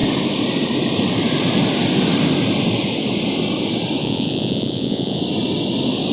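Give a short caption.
Steady rushing noise of surf washing onto a debris-strewn beach, mixed with wind on the microphone.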